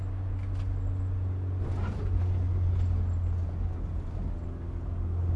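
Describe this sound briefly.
1981 Volkswagen Rabbit pickup's four-cylinder engine heard from inside the cab while driving.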